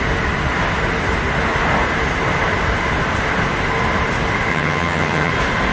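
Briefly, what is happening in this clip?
A passenger train running along the track, heard from inside the carriage.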